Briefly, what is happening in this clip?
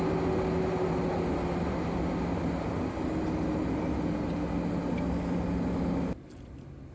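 Van engine and road noise heard from inside the cab while driving, with a whining tone that rises and falls in pitch. This is the laboured engine noise that comes with the van's low power when accelerating below about 30 mph, a fault that is not yet diagnosed.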